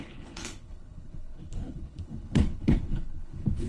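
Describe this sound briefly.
Lego bricks being handled and pressed together: scattered small plastic clicks and knocks.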